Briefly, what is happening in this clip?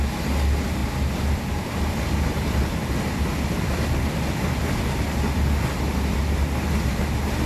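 Running noise inside a V2N double-deck passenger coach on the move.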